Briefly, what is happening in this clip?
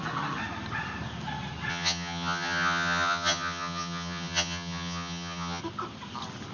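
Chickens clucking close by, with about four sharp clinks of a metal spoon and fork against a ceramic soup bowl.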